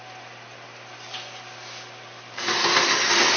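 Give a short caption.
Oven rack sliding out with a pan of roasting pork, potatoes and onions.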